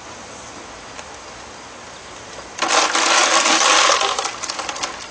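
Ice cubes clattering and rattling against plastic as they are handled at the cooler. A loud rush of many small clinks starts about two and a half seconds in and dies away over about two seconds.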